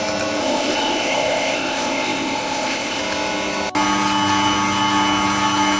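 Bosch stand mixer's motor running steadily, its whisk beating eggs and sugar. The hum breaks for an instant about three and a half seconds in and goes on slightly louder.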